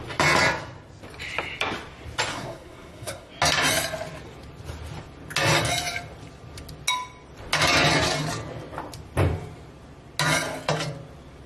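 A metal spoon scraping and clinking against a stainless steel skillet while cooked shrimp and lobster pieces are scooped out into a glass bowl: a run of separate scrapes and sharp clinks every second or two.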